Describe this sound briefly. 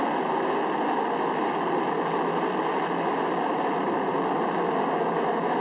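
A pack of big-block modified dirt-track race cars running flat out around the oval, their V8 engines blending into one loud, steady drone.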